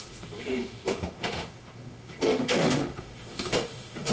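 Metal ladle knocking and scraping in a metal pan during stirring: a handful of short clatters, the loudest a close pair about two and a half seconds in.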